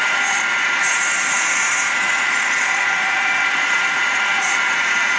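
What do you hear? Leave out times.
CNC router spindle running at a steady high whine while its bit cuts into the sheet.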